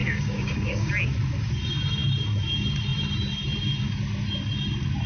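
Cabin noise of a moving taxi car: steady low engine and road rumble. A thin high-pitched tone sounds twice in the second half.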